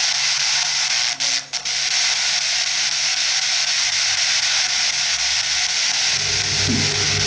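Steady, loud static hiss that cuts out briefly twice about a second in; a low hum joins it near the end.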